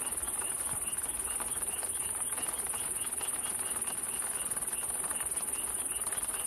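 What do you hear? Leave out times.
Steady rain in a forest with a continuous high-pitched insect trill over it, unchanging throughout.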